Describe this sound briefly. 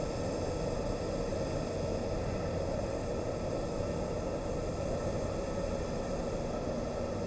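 A steady hum and hiss with a few faint, unchanging tones and no distinct events.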